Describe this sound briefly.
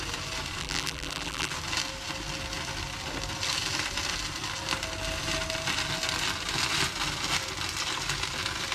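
A stainless steel stockpot of soup broth heating on the stove, crackling and sizzling steadily. The broth has not yet come to a boil.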